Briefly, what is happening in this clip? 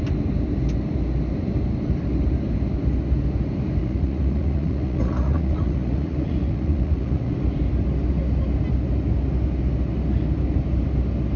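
Cabin noise inside a Boeing 757-200 in flight: a steady low roar of the turbofan engines and airflow, heard from a window seat beside the engine.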